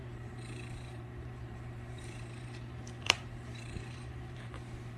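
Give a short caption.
Domestic cat purring faintly, a low uneven rumble.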